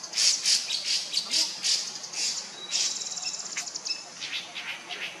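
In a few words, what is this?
wildlife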